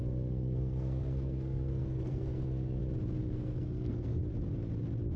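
Honda CBR150R's single-cylinder engine running at a steady cruise, its note holding nearly constant with small shifts in pitch, with wind rushing past.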